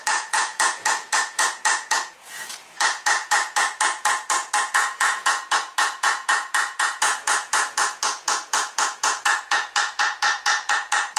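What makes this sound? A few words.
hammer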